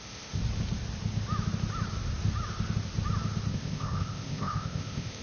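A common moorhen giving an even series of short calls, about two a second, starting about one and a half seconds in, over a loud, continuous low rumble.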